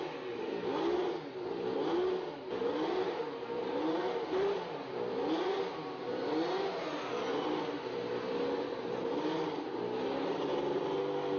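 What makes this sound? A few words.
race car engine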